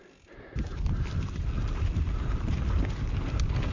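Mountain bike rolling fast down a dirt trail: tyre noise on the dirt with rattling clicks from the bike, and wind buffeting the camera microphone. It starts about a second in, after a brief quiet moment.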